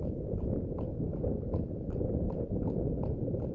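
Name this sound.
horse hooves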